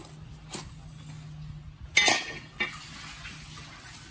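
A cleaver knocking on a wooden chopping board while a bitter melon is split lengthwise, with a louder metallic clatter a little over two seconds in and another knock just after. A low steady hum runs underneath.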